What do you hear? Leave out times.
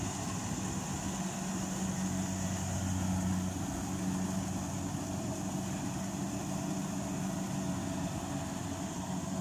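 Kubota combine harvester's engine running steadily under load as it cuts rice.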